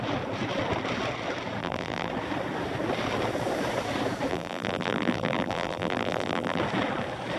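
Wind rushing over a camera microphone on a moving mountain bike, a steady noise broken by many small knocks and rattles from the ride.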